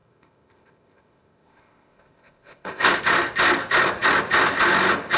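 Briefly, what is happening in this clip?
Power ratchet running nuts down onto the ball-joint bolts of a control arm.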